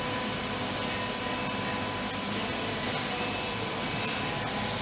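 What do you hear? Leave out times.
Steady machine-shop noise from running machines nearby.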